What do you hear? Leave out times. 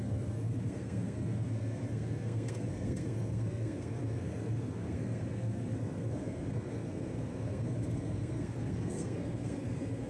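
Iveco Stralis 570XP truck cruising on the motorway: a steady engine drone over road and wind noise.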